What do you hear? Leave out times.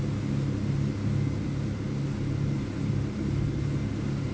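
Speedboat's outboard motors running steadily at cruising speed, a loud, even drone heard from the helm, with a faint steady high whine over it.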